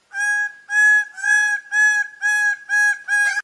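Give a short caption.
Greater bird-of-paradise (Paradisaea apoda) calling loudly.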